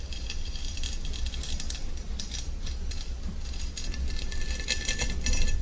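A kitchen knife blade scraping through a beard close to a binaural microphone: a steady run of fine, crackly scratches over a low hum.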